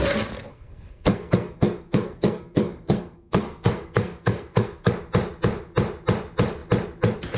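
A hammer striking a ceramic floor tile over and over with the corner of its head to crack it up and chip it out. The blows settle into a steady beat of about three a second from about one and a half seconds in, each with a short ring.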